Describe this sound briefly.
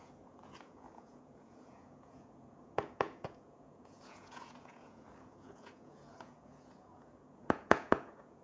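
Small cardboard box handled by hand.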